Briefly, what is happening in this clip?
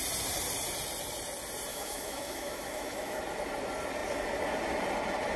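Rebuilt Merchant Navy class steam locomotive 35018 British India Line passing close by with its train.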